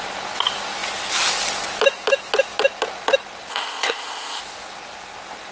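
Minelab Gold Monster 1000 gold detector giving short, sharp beeps: one about half a second in, then a quick run of about nine between one and a half and three and a half seconds in, over a faint steady hum.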